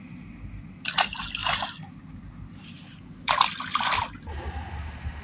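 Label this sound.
water splash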